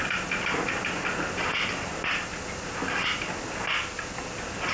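Irregular sharp clicks and snaps of plastic toys being handled, about a dozen, with the sharpest a little past two seconds in.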